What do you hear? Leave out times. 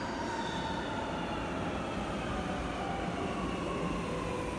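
Electric light-rail train arriving at an underground station.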